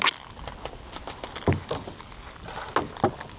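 Sharp knocks and clatters on a small boat as a fishing net is hauled in and worked by hand, over a low steady background. The clearest knock comes just under half a second in, with two more close together near the end.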